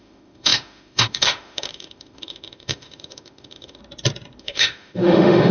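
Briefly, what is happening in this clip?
Small magnetic balls snapping and clicking together as they are placed, with many sharp clicks in quick, uneven runs.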